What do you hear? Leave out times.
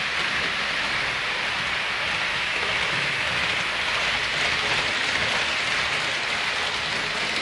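Hornby OO gauge Class 390 Pendolino model train running on the layout's track.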